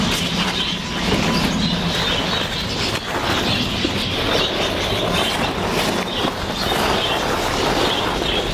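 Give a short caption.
Rain falling steadily on the garden's leaves: a dense, even hiss with many small drop taps.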